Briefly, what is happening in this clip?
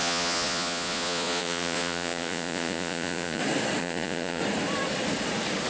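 Small woodland stream rushing over rocks: a steady, even sound of running water.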